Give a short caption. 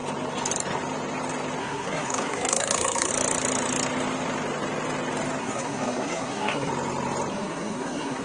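Diesel engines of a JCB 3DX backhoe loader and a farm tractor running steadily, with two short spells of high hiss.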